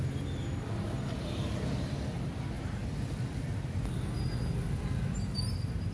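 Steady street traffic noise: a continuous low hum of motorbike and vehicle engines passing on the road.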